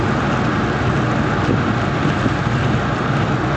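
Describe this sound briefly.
Car driving at motorway speed, heard from inside the cabin: a steady engine hum under road and wind noise.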